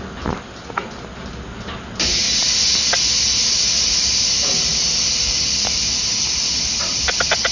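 Air hissing steadily from a stopped freight train's air brake system, starting suddenly about two and a half seconds in. A few light knocks come before it, and a quick run of clicks near the end.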